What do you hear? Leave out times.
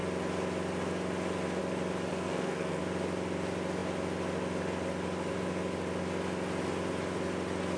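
A sightseeing boat's engine heard from on board, running with a steady, even drone.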